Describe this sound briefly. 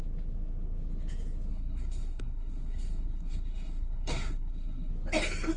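Double-decker bus engine idling while stationary, a steady low rumble heard from inside the upper deck.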